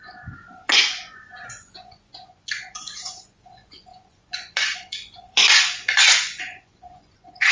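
Metal fork and spoon clinking and scraping against a stainless steel tray: a handful of sharp strikes, the loudest pair about five and a half seconds in. Under them a faint steady ticking repeats about three times a second.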